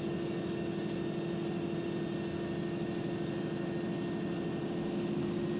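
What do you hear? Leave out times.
Interior of an Isuzu Citibus city bus driving at a steady speed: an even engine drone with a held tone, road rumble and a few faint rattles.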